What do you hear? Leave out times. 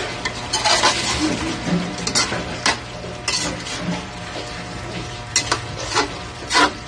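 Metal spatula clinking and scraping against a wok as pork simmering in sauce is stirred, in scattered short strokes. A low sizzle from the simmering sauce runs underneath.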